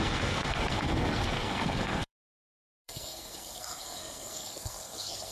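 Crunching, crackling noise of bicycle tyres rolling on a gravel road, which stops abruptly about two seconds in. After a moment of total silence, a faint, steady rural background with a thin high tone follows.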